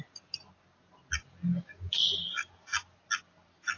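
Sharp computer clicks, about eight at irregular spacing of roughly half a second, as PDF slides are paged forward, the loudest a little after two seconds in with a brief hiss after it.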